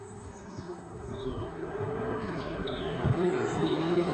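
McLaren Artura test car's 3.0-litre twin-turbo V6 heard at a distance, climbing slowly in pitch and growing louder as it approaches. About three seconds in, a short crack and a drop in pitch mark a gear change before the note keeps building.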